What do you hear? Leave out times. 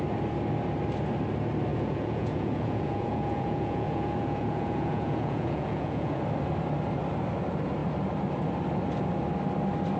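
Steady cabin noise aboard a Boeing 777-300 airliner: a dense, unbroken rumble, with a faint high steady tone that drops in and out.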